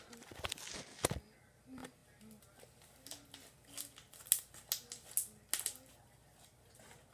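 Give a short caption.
Handling noise from a phone camera being picked up and repositioned.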